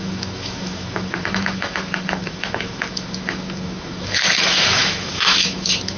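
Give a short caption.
Plastic piping bag crinkling and crackling in the hand as it is squeezed to pipe thick chocolate batter, first as a quick run of small clicks.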